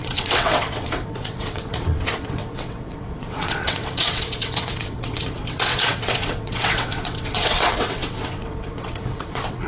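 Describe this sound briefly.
Foil trading-card pack wrappers crinkling in short, irregular bursts as the packs are handled and torn open by hand, over a faint steady hum.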